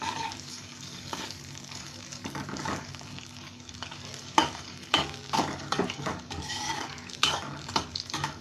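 Stuffed brinjals sizzling as they fry in bubbling oil in a pan, with a metal spatula stirring them. The spatula scrapes and knocks against the pan several times in the second half.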